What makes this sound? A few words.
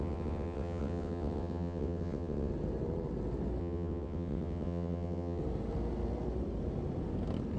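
motorcycle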